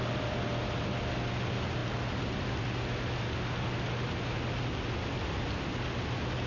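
Cessna 185 floatplane in cruise flight: steady engine and propeller drone under a constant rush of wind.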